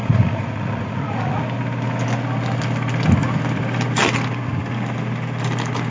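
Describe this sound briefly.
Plastic courier pouch being handled and picked at by fingers, rustling and crinkling with a few sharp crackles.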